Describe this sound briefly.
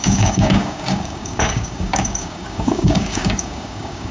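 Siamese cat scuffling and swatting: an irregular run of taps, scratches and thumps from its paws and claws on the tile floor.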